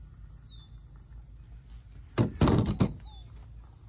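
A short, loud clatter of knocks about two and a half seconds in: long-handled Fiskars loppers being set down on a plastic folding table.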